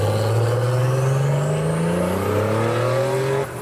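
Classic Porsche 911 Turbo's air-cooled flat-six accelerating hard away, its engine note rising steadily in pitch for nearly four seconds. The sound then falls off abruptly near the end.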